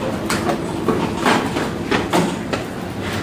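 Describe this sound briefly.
Background room noise with irregular light clicks and knocks scattered through it.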